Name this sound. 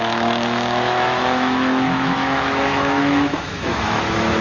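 car engine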